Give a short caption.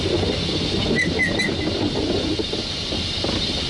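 1943 Davenport steam locomotive heard from its cab while running along the line.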